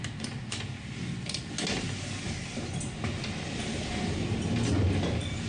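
Dover hydraulic elevator cab after the ground-floor button is pressed: a sharp click of the button, a few small clicks, then the sliding doors closing with a low thump about four and a half seconds in.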